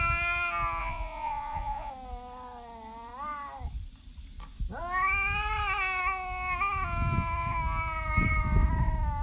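Tabby cat yowling: two long drawn-out calls, the first bending upward at its end, with a pause of about a second between them.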